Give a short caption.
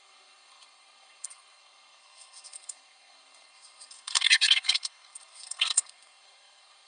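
Light clicks and scrapes of hand tools and hardware on a guitar body: a steel rule and pencil, and a chrome Telecaster bridge being picked up and set down. The sounds come in short clusters.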